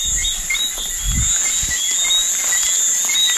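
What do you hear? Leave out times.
Night insects, crickets among them, keep up a steady high drone with small repeated chirps, over soft thuds and rustles of footsteps through grass.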